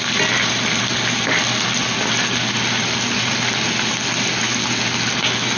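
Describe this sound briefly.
Meat and vegetables sizzling steadily in a cast-iron skillet, stirred with a metal spoon that clicks and scrapes against the pan now and then.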